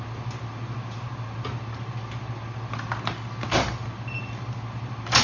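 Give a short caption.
Scattered light clicks, taps and rustles of wires, tools and a power supply terminal block being handled on a workbench, over a steady low hum.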